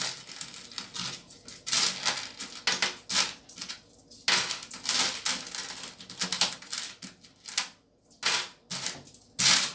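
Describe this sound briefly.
Loose coins clinking and jingling as a hand sorts through a heap of them in a plastic bowl and sets them down on the table to count.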